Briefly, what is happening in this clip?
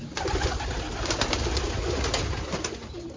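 Homing pigeons cooing, in repeated swells, with a few sharp wing flaps as birds take off and are caught.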